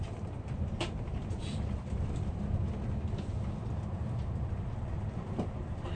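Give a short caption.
Intercity bus heard from inside the cabin while driving.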